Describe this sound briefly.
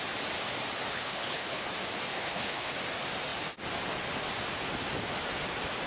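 Steady rushing of whitewater as the Merced River pours over the brink of Vernal Fall in heavy flow.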